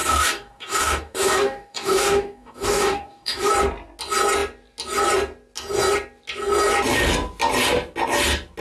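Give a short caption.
Flat hand file scraping back and forth across the steel of an axe head clamped in a vise.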